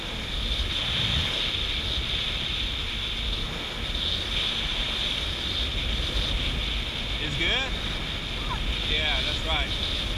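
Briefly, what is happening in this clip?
Jet ski running under way, with water rushing past and wind on the microphone.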